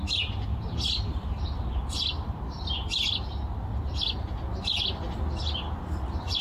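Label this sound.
bird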